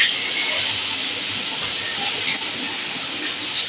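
Besan-battered bread strips deep-frying in hot oil: a steady, even sizzle with a few light crackles.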